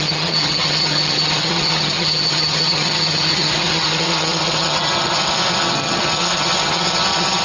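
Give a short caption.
Motors and propellers of a multirotor camera drone, heard from on board.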